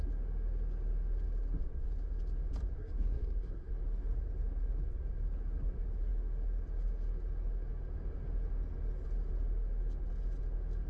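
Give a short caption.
Jeep engine running steadily at low crawling speed with a deep rumble as the vehicle creeps down over loose rock, with a few scattered clicks and knocks from the tyres and chassis on the rocks.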